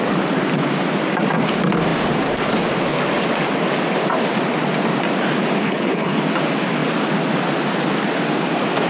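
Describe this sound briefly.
Fast river water rushing steadily past a canoe, with a few sharp knocks of the paddle and gear against the hull.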